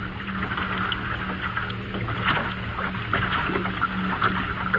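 Boat motor running steadily at trolling speed, a faint low hum under a soft hiss, with scattered small ticks.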